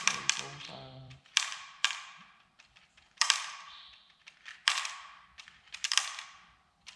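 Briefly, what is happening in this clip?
Seeds dropping from a packet into a plastic cup, each drop landing as a short sharp click or rattle, about a dozen times.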